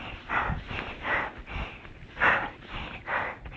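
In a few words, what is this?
breathing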